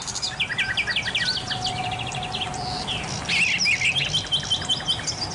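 Several caged songbirds chirping and singing at once: overlapping runs of short, quick, high notes, with a steady noisy background underneath.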